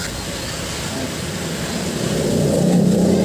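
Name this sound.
motor vehicle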